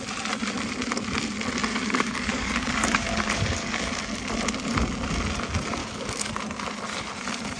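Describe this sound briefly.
Electric unicycle riding over a gravel trail: steady crunching hiss of the tyre on gravel under a low hum, with wind buffeting the microphone in gusts.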